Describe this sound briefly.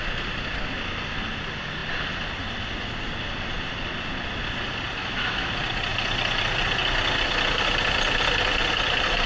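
Cummins 475 hp heavy-truck diesel engine running steadily at idle, shown to be a runner.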